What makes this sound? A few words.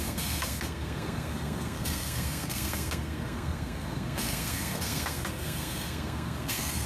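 processing machine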